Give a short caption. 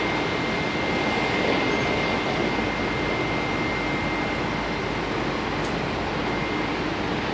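Bombardier Dash 8 Q300's twin turboprop engines running as the aircraft moves along the runway: a steady drone with a thin, high whine over it.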